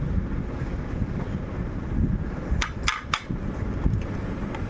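A few quick knocks about two and a half seconds in, as a tray of snacks is set down on the floor close to the phone, over a steady low rumble.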